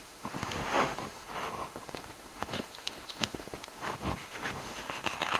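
A cat playing on a hardwood floor: irregular light taps and scuffling, with sharp little clicks scattered through.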